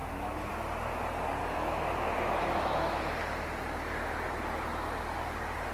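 Traffic passing on a wet dual carriageway: steady tyre hiss and engine noise over a constant low rumble, swelling as a vehicle goes by about three seconds in.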